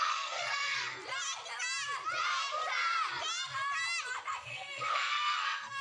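A group of children shouting together in loud, high-pitched bursts, about one a second.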